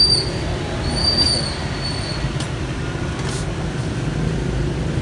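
Metal-on-metal squeal from a wheelchair's leg rest being fitted into its chrome frame socket: a high squeal at the start and again about a second in, then two light clicks.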